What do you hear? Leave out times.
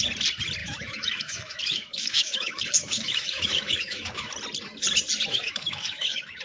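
A flock of budgerigars chattering and chirping together, a continuous busy warble of many birds.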